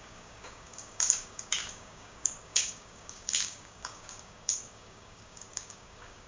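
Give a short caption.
A large boiled shrimp being peeled by hand: short, irregular crackles and wet squishes as the shell is pulled away.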